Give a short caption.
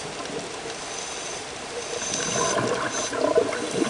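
Scuba diver breathing through a regulator, heard through the camera's underwater housing.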